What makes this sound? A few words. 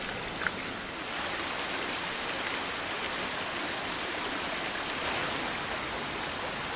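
waterfall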